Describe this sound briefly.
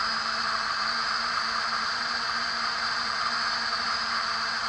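Quadcopter's small brushless motors and propellers whining steadily in flight, recorded by the camera on the frame.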